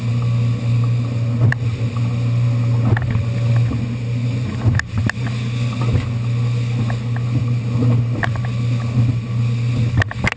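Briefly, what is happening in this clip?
Boat engine running steadily under way, with water rushing along the aluminium hull and a few sharp knocks as the hull slams into the chop.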